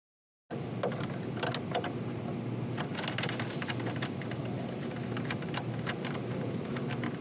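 Wrench on a hood-hinge bolt: irregular sharp metal clicks and taps over steady background noise, the loudest about half a second in. Dead silence for the first moment.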